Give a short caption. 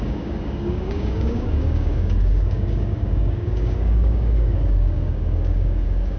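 Scania N280UD compressed-biogas bus heard from inside while running, with a steady engine and road rumble.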